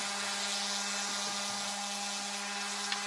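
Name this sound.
orbital sander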